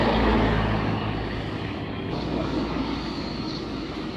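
A motor vehicle passing close by, its engine loudest about half a second in and then fading as it moves off, over steady street traffic noise.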